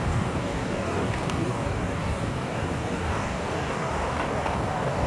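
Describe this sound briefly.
Airbus A320-family twin-engine airliner landing: a steady jet noise with most of its energy low down, holding level through the flare and touchdown.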